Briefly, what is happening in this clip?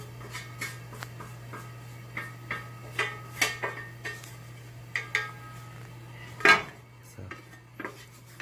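Clinks and knocks of a square metal omelette pan and a wooden spatula on a gas range, over a steady low hum.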